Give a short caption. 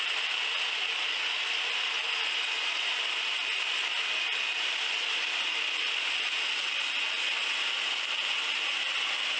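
Homemade bandsaw sawmill driven by a small gasoline engine, sawing lengthwise through a log.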